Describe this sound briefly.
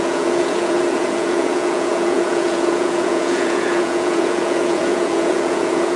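Steady mechanical hum with one constant tone and an even hiss, like a fan or heater running.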